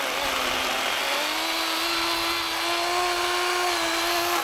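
DeWalt 12-inch cordless electric chainsaw running and cutting through a small dead branch. It makes a steady high motor whine whose pitch sags briefly about a second in, then holds steady.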